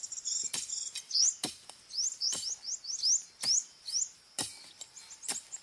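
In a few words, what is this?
wood chopping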